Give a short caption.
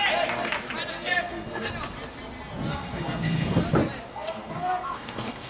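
Spectators talking close by.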